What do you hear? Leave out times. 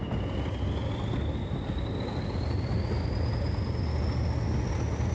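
An English Electric Class 40 diesel locomotive running under power, its turbocharger whistle holding one high steady note over the low engine rumble.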